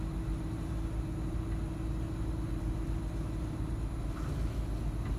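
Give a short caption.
ADL Enviro200 single-deck bus's diesel engine running under way, heard from inside the saloon as a steady drone over a deep rumble.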